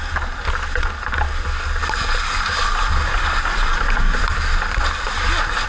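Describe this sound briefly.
Fire hose nozzle spraying water into a burning room: a steady rush and hiss of water, with a few sharp knocks scattered through it.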